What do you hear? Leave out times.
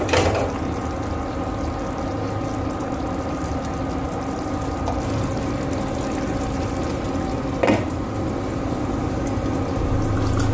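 Stew simmering in a covered pan on a portable induction cooker: a steady bubbling hiss over a constant hum.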